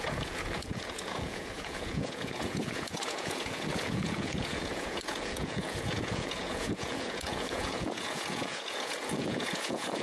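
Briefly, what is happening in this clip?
Mountain bike riding over a bumpy dirt track: wind rushing over the microphone and tyres rolling on dirt, with frequent knocks and rattles from the bike over the ruts.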